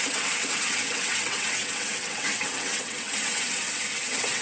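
Steady hiss of a thick fig paste cooking in a nonstick pan on a gas stove while it is stirred with a silicone spatula.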